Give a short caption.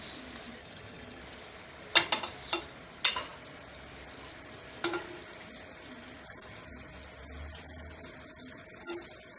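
Briouats (almond-filled pastry triangles) sizzling steadily in hot frying oil.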